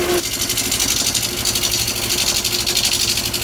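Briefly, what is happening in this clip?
Wood lathe spinning a large mahogany blank while a spindle roughing gouge cuts it down to round, making a fast, even chatter as the tool meets the rough, not-yet-round spots.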